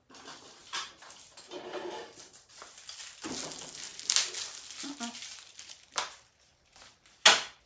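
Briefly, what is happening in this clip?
Rummaging through supplies for a chip brush: scattered knocks, rustles and light clatter of things being moved and handled.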